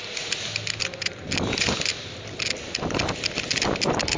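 Quick footsteps on a concrete floor and rattling airsoft gear as a player moves fast, with irregular sharp clicks scattered throughout that grow denser near the end.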